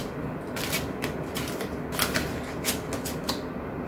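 A deck of oracle cards being shuffled by hand: irregular soft flicks and slaps of the cards against each other, stopping near the end.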